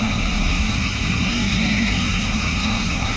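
Triumph Tiger 800 XCa's three-cylinder engine running as the bike rides off-road. The revs rise and fall back once about one and a half seconds in.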